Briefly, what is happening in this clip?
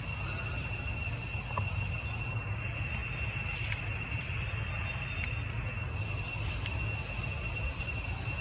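Forest insects droning steadily.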